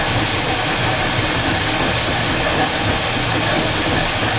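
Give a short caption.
LG 9 kg Inverter Direct Drive front-loading washing machine filling for its first rinse.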